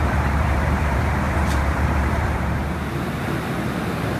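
Cabin noise of a Boeing 737-400 in flight: a steady rushing drone of airflow and its CFM56-3 engines over a strong low hum. The low hum weakens about three seconds in, and there is one faint tick before that.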